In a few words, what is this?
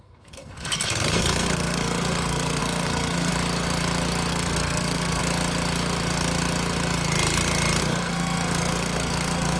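small engine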